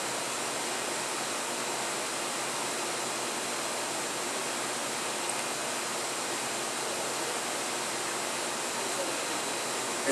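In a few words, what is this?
hiss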